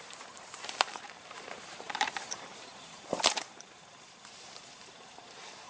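A few scattered sharp clicks and a brief, louder rustling burst about three seconds in, over a faint steady hiss.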